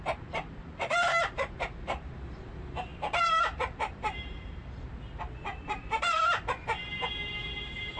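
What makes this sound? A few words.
chicken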